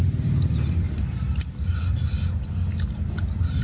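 Loud, steady low machine rumble with an even hum in it, like a motor running close by, with a few faint short clicks and smacks from eating with a spoon over it.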